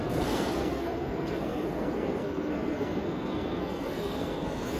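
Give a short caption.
New York City subway train running along the track: a loud, steady rumble of steel wheels on rail with a faint wheel squeal.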